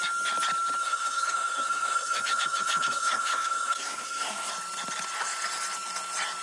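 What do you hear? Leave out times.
Vacuum cleaner running with a steady high whine while its hose nozzle is worked over car floor carpet, with scratchy scraping of the nozzle on the carpet.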